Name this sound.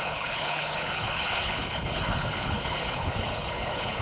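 jet engine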